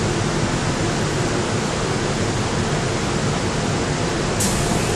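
Steady loud rushing noise inside a Korail Seoul Subway Line 3 electric train car, with a brief sharp hiss about four and a half seconds in.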